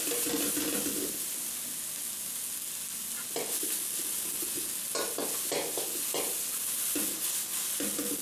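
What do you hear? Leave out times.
Chopped onion sizzling in hot oil in a stainless steel sauté pan, with a metal spoon stirring and scraping against the pan in short strokes. The onion is frying as the base of an aderezo.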